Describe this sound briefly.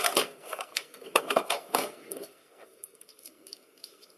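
Torx screws being turned out of a plastic docking-station base with a precision screwdriver, giving a weird run of clicking and creaking as they turn. The clicks come in clusters.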